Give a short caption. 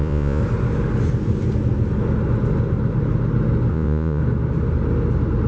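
Ride inside a Mercedes-Benz Conecto G articulated city bus: engine rumble and road noise.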